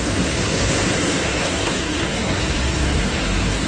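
Steady background hiss with a faint low hum, and a faint click about two seconds in and another near the end.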